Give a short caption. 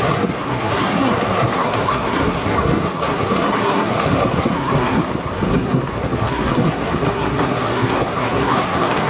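Steam-powered line shafting and belt-driven machinery running.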